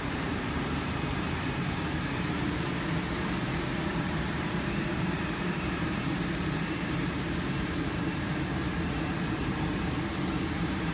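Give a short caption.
Steady aircraft turbine engine noise with a faint high whine, running without a break.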